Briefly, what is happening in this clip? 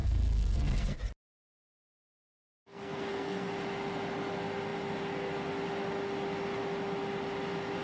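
Giugni Miniflex 544 flexographic printing machine running: a steady mechanical hum with a constant mid-pitched tone and a fainter high one.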